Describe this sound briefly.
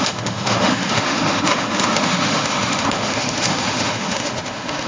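Steel trowel scraping and smoothing wet concrete-and-mortar repair paste over the layout surface, a continuous rough scraping with scattered sharp clicks.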